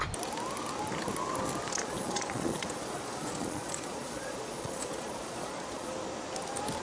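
Lug nuts being threaded onto a wheel's studs by hand, giving faint scattered small metallic clicks. A faint tone rises and falls slowly in the background.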